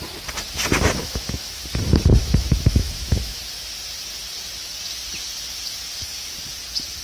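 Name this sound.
microphone wind noise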